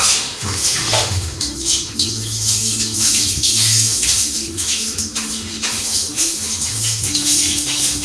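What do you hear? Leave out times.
Water splashing and trickling as a dog is washed by hand: a scoop of water poured over a wet Japanese Spitz and hands working water through its coat, the water running off onto the floor in uneven splashes.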